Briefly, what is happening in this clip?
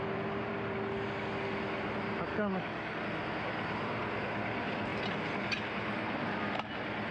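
Heavy wrecker diesel engines running steadily under load while a tanker is pulled upright.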